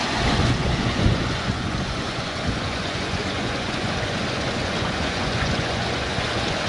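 Shallow creek rushing and splashing over rocks and boulders, a steady close-by rush of water.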